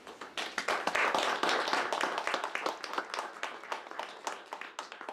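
Audience applauding. The applause rises quickly to its loudest in the first couple of seconds, thins out, and stops abruptly near the end.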